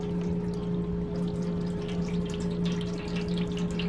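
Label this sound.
deep fryer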